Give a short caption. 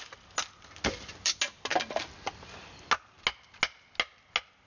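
Batoning: a wooden baton strikes the spine of a knife again and again to split a stick of firewood into kindling.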